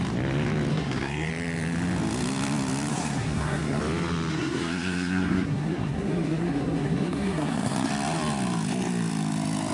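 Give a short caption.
MX2 motocross bike engines revving hard and dropping back as riders accelerate through the track, with several bikes heard at once and their pitches rising and falling over each other.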